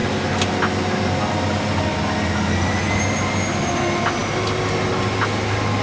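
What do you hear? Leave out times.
Tractor engine and drivetrain heard from inside the cab, running at a steady working pace with a constant low hum and a few light ticks, while the tractor tows a chaser bin alongside a combine harvester that is unloading grain.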